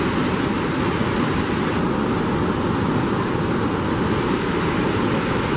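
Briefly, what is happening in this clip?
Steady, loud rush of the Iguaçu Falls: large volumes of water pouring over the cliffs and crashing into the gorge below.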